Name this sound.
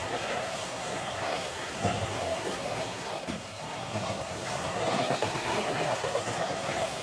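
freight train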